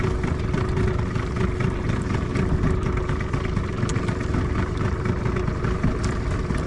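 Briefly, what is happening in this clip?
A boat engine idling steadily, a constant hum under a rushing noise, with scattered light clicks.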